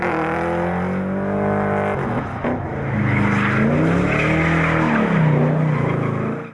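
Chevrolet Corvette V8 revving, its pitch rising and falling again and again, with tyres spinning and squealing on tarmac in a burnout from about halfway through. The sound cuts off suddenly near the end.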